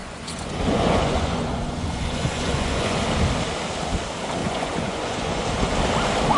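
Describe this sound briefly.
Small waves breaking and washing up a shingle beach.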